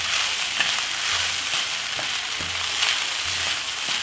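Vegetable fried rice sizzling steadily in a hot nonstick frying pan while a wooden spatula stirs and tosses it, with a few light clicks of the spatula.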